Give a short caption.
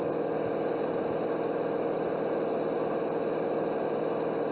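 Whine of a 1/12 scale radio-controlled DUKW model's drive motor and gearing, heard close up from on board while it runs across the water.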